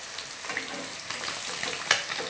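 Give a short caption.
River-fish steaks shallow-frying in hot oil in a non-stick pan: a steady sizzle dotted with frequent sharp spatter pops.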